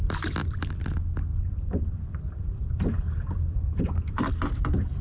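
Wind rumbling on the microphone aboard a small fishing boat on open water. There is a short hiss about half a second in, and a few light knocks and clicks from handling on the boat.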